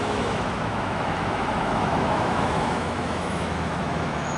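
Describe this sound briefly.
Road traffic: cars and vans passing on a city street, a steady tyre-and-engine rush that swells and fades as vehicles go by.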